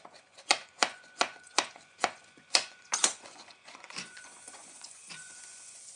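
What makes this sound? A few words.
knife chopping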